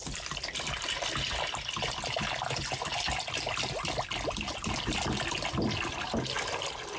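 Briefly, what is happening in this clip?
Water pouring steadily from a plastic jug into a rubber bowl, splashing as the bowl fills.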